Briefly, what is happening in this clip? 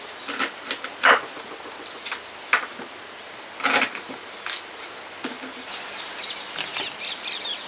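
Chef's knife chopping drumstick (moringa) pods on a wooden cutting board: a run of separate, irregular sharp chops.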